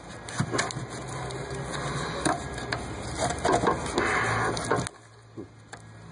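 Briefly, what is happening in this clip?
Small sharp clicks and scrapes of a thin pick working at the plastic locking tab of an electrical connector on a throttle body.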